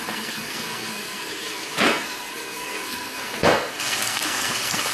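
Two sharp knocks of kitchen handling over a steady background, then, about four seconds in, a hiss of cubed chicken sizzling in a frying pan as teriyaki sauce is poured in.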